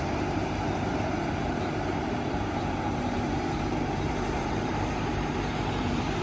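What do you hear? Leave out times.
New Holland self-propelled forage harvester running under load as it cuts and chops standing maize with its Champion 360 corn header.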